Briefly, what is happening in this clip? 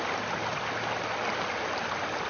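Shallow, rocky river flowing over and around stones and boulders: a steady, even rush of running water.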